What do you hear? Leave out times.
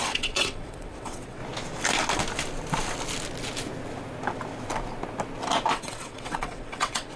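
A sealed cardboard trading-card box being unwrapped and opened by hand: shrink wrap torn off, flaps pulled open and foil card packs slid out and set down. It is a run of rustling, crinkling and tearing with scattered sharp clicks and taps.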